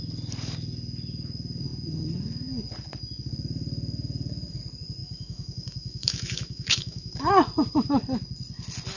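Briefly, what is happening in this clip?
A kitchen knife cutting into fresh bamboo shoots and stripping off the husk sheaths: a series of sharp cuts and crisp crackles of the husks, over a thin steady high tone.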